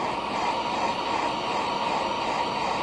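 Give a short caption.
MAP-gas hand torch burning with a steady hiss and a faint steady whistle, shrinking adhesive heat-shrink tubing over a crimped battery-cable lug.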